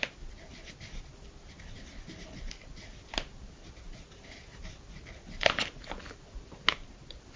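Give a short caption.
Pen writing by hand on a paper page: faint scratching strokes with a few soft ticks as the tip meets the paper.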